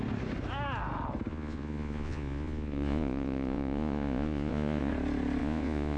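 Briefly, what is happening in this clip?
Dirt bike engines revving, the pitch climbing and falling again several times.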